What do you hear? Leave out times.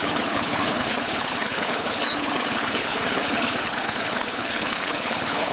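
Simplicity Regent lawn tractor's engine running steadily while the tractor is driven across the grass.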